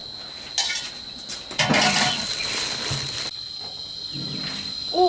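Insects keep up a steady high-pitched chirring tone, while metal bowls, lids and pans clatter and are handled in bursts. The longest and loudest burst runs from about two seconds in for over a second.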